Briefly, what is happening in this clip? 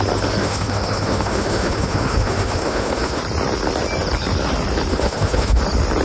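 Crickets chirping in a steady, high-pitched, pulsing chorus over a low rumble.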